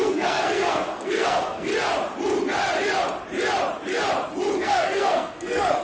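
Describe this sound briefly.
Large crowd of supporters chanting loudly in unison.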